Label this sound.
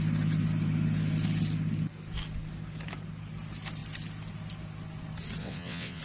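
motor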